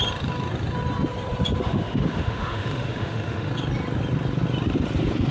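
Outdoor street noise of motor traffic: a low, steady rumble that swells as a vehicle passes, loudest near the end, with scattered light knocks.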